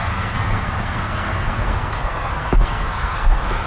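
Steady low outdoor rumble with no clear source, and two soft bumps in the second half as the handheld camera is swung round toward the porch.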